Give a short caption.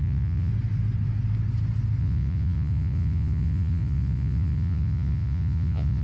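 Chevrolet Caprice PPV engine idling steadily through its dual exhaust, fitted with aftermarket eBay Camaro headers, giving a deep, even note with no revving.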